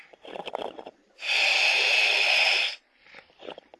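A scuba diver's breath through the regulator: a short crackly rush under a second in, then a steady hiss of air lasting about a second and a half.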